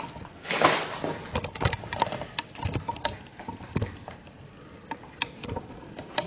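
Irregular light footsteps, taps and clicks on a wooden floor, with a louder scuff about a second in.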